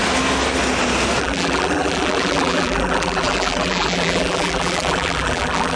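Mercedes-Benz SLS AMG Black Series' 6.2-litre V8 running steadily at low revs as the car creeps forward in slow street traffic, with no revving, over the general noise of traffic and a nearby bus.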